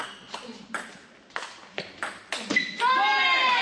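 Table tennis rally: the ball clicks off the rackets and bounces on the table, about eight sharp hits in quick succession. About two and a half seconds in it ends with a shout, and applause starts.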